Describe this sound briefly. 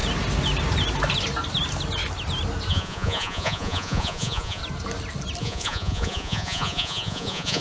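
Many ducklings peeping, with a rapid scatter of short high calls throughout.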